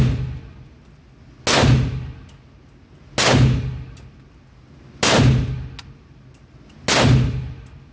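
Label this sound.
gunshot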